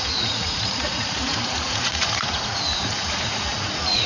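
Steady low rhythmic throb of a distant engine, with a few short falling bird chirps and one sharp click about halfway through.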